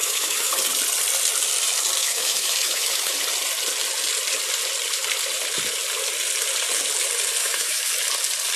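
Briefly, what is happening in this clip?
Water from a small spring running steadily down a rock face and splashing as a mug and metal pot are filled under it.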